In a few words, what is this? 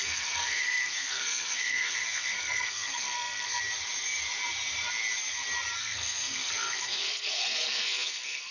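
angle grinder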